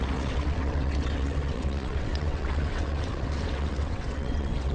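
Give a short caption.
Wind buffeting the microphone as a steady low rumble, with a steady low hum running underneath.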